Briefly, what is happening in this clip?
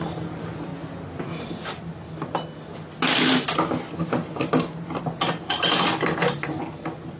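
Hammer striking the steel field-coil housing of a tractor's Mahle starter motor: sharp metallic knocks, single or in quick clusters, with pauses between.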